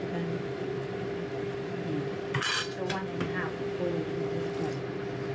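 Kitchen cookware clattering once, a brief sharp clink and rattle about two and a half seconds in, over a steady low hum.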